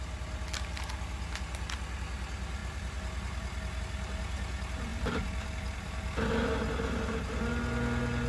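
Ford F-350 Super Duty pickup's engine idling with a steady low rumble. A few sharp clicks come in the first two seconds, and a short hiss about six and a half seconds in.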